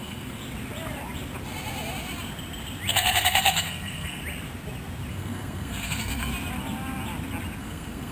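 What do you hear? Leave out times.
Goats bleating.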